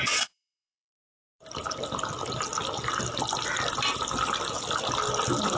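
Potato, pointed gourd and prawn curry simmering in an aluminium kadai: a steady, even bubbling hiss of the boiling gravy. It starts after a brief sharp noise and about a second of dead silence near the start.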